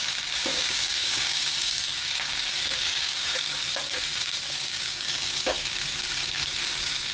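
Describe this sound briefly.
Mixed vegetables (cauliflower, carrot, leafy greens and green beans) sizzling steadily in a nonstick frying pan, a constant high hiss. A few light knocks of a wooden spatula against the pan come now and then.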